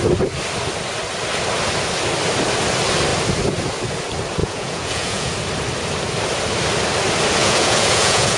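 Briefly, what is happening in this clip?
Heavy storm surf crashing against a stone seawall and washing over it, with strong wind buffeting the microphone.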